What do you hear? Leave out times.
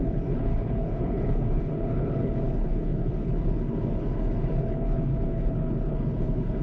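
Fendt tractor's engine and drivetrain running while driving, heard from inside the cab as a steady drone with a whine on top.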